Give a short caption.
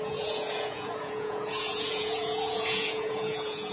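Compressed air hissing from a hose in several bursts.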